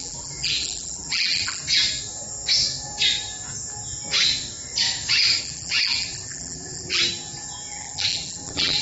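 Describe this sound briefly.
Small birds calling with short, sharp, falling chirps, many coming in quick runs, over a steady high-pitched insect drone.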